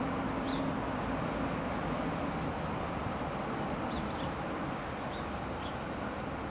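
Steady hum of city traffic, with a few short, high bird chirps scattered through it.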